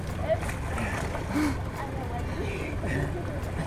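A boat's engine running steadily at idle in neutral, a low hum, with faint voices and laughter over it.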